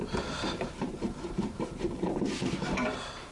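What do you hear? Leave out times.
Screws being turned out of a sheet-metal equipment case by screwdriver and by hand, with irregular clicks, taps and scraping as the screws and case are handled.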